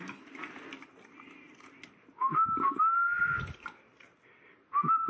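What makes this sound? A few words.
whistling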